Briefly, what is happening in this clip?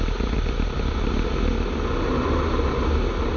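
Cockpit noise of an F-15E Strike Eagle in flight: a steady rush of engine and airflow, heaviest in the low end.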